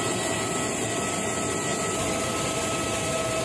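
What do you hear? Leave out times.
Jet airliner engines running steadily: a constant rush of noise with a steady whine, loud and unchanging throughout.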